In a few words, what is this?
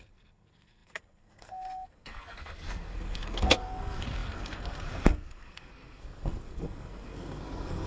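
diesel engine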